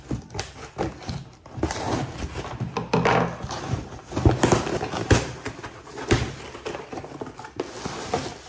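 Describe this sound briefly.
Cardboard box being torn open by hand.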